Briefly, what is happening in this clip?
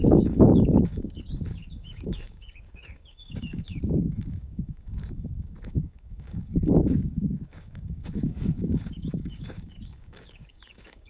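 Footsteps on dry, cracked clay ground.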